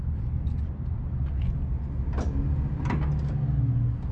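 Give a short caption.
1954 Jaguar XK120 race car's twin-cam straight-six idling steadily.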